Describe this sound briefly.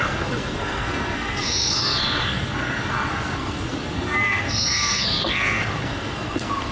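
Crows cawing.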